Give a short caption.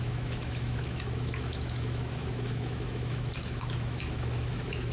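A person chewing a mouthful of samosa chaat eaten by hand, close to the microphone: soft chewing with faint scattered clicks throughout, over a steady low hum.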